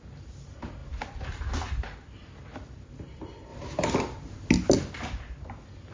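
Handling noise: a stretch of rustling about half a second in, then several sharp knocks and clacks, the loudest about four and a half seconds in.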